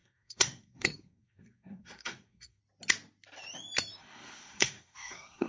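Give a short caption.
Zippo windproof lighter being handled, its hinged metal lid clicking open and snapping shut again and again.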